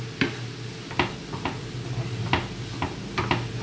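Plastic slotted spatula knocking and scraping against a non-stick frying pan while turning an omelette: about seven sharp, irregular taps, the loudest about two and a half seconds in, over a steady low hum.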